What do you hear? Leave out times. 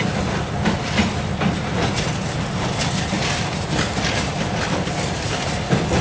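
Loaded flatcars of a track-repair freight train rolling slowly past, with a steady low rumble and wheels clicking over rail joints.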